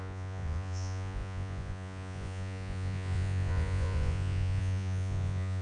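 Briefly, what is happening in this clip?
Street traffic.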